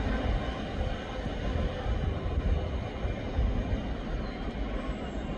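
Freight train hauled by a Class 56 diesel locomotive rolling away: a steady rumble of wagon wheels on the rails with the locomotive's engine running beyond, slowly fading as the train recedes.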